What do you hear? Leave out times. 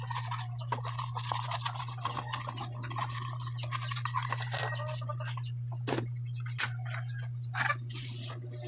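Scattered clicks and knocks of plastic ceiling fan blades and the fan's motor housing being handled and wiped with a cloth, over a steady low hum.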